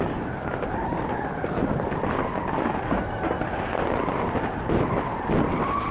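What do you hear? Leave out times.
Fireworks going off: a run of bangs and crackles.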